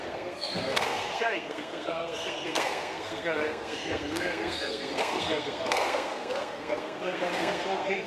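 Indistinct voices talking, with a sharp knock roughly every one and a half seconds.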